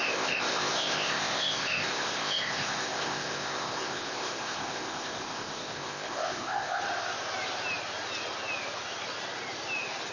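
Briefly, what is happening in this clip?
Steady rain falling.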